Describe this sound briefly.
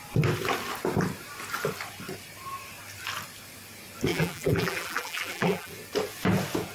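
Metal spoon clinking and scraping on a metal baking tray as cooked macaroni is spooned and spread over a layer of minced meat, in short irregular knocks that come in small clusters.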